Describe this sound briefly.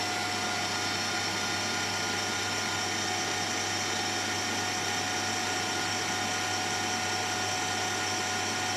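A click.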